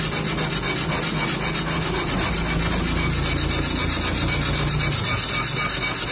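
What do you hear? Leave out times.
Tanto blade's kissaki being ground flat on a wet whetstone to shape the yokote.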